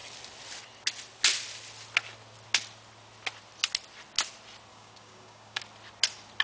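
Dry dead sticks snapping by hand into firewood: about a dozen sharp cracks at irregular intervals.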